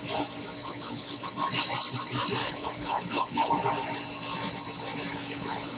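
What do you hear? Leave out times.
Long wooden board rubbing and scraping as it is worked along a Craftsman table saw's table and rip fence, with a steady faint high whine.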